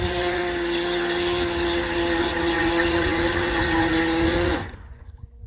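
Feilun FT011 RC boat's brushless motor running at speed: a steady high-pitched whine that drops slightly in pitch just after the start, then stops abruptly about four and a half seconds in.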